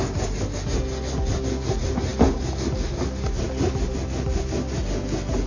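A rubber balloon rubbed hard and fast back and forth over a child's hair, an even scratchy rubbing at about six strokes a second, charging the balloon with static electricity.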